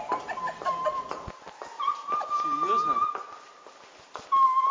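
A high-pitched voice making whining sounds in long held notes, one lasting about a second midway and a shorter one near the end. Scattered footsteps and group chatter sound around it.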